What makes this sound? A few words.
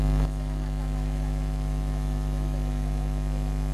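mains hum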